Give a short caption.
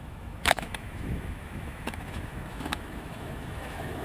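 Skateboard wheels rolling over asphalt, with sharp clacks of the board hitting the ground.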